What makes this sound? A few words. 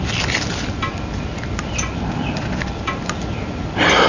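breath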